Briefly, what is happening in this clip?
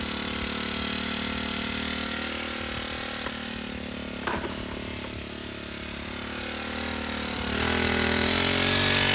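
Brush cutter's small engine running under load, driving a mixing wheel through a cement and gravel mix on the ground.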